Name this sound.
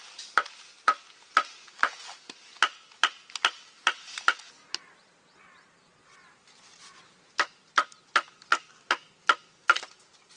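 strikes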